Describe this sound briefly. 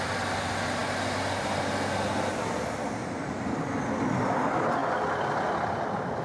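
A train moving through a railway station.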